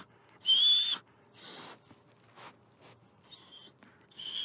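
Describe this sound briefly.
A gray wolf whining and squeaking in a long series of short, high-pitched calls.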